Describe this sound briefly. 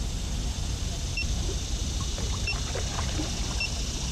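Steady low rumble and high hiss of outdoor background.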